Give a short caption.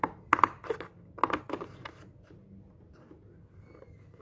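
Scissors cutting through a sheet of stiff calendar paper, trimming off the spiral-bound edge in a series of irregular sharp snips.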